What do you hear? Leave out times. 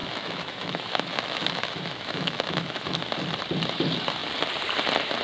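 Steady rain falling, a dense hiss made of many small drop ticks.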